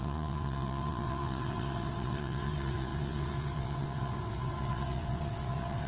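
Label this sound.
diesel locomotive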